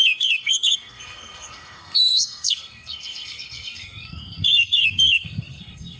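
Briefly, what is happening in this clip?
Oriental magpie-robin (kacer) singing loudly in rapid bursts of short, sharp whistled notes, phrase after phrase with brief pauses between them, mixed with harsher buzzy notes.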